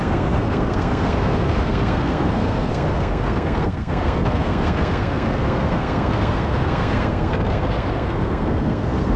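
Heavy wind noise buffeting the microphone while riding an electric dirt bike down a gravel trail at speed, a steady loud rush with a brief dip about three and a half seconds in.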